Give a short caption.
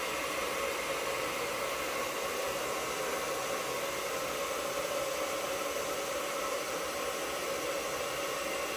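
Handheld hair dryer running steadily: a constant rush of blowing air with a faint, even motor whine.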